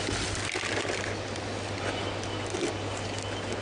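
Potting mix being scooped by hand from its bag and dropped and pressed into a plastic pot: a few short, soft crunching scrapes, about a second in and again near three seconds in.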